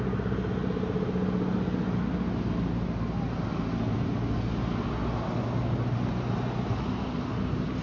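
A steady low motor hum over an even rushing noise, holding level throughout.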